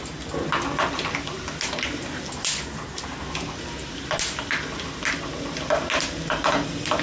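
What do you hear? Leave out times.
Peanuts deep-frying in hot oil in a wire-mesh basket in a steel kadai: a steady sizzle with frequent sharp pops and clicks.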